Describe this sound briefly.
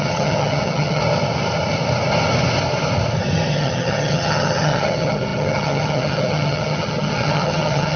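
Steady rushing of a portable gas-canister stove's burner under a wok, with the sizzle of shrimp and green and red peppers stir-frying in oil.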